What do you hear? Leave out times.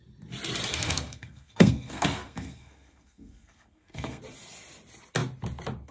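Acrylic quilting ruler and fabric strip sets handled on a cutting mat: sliding and rustling in two stretches.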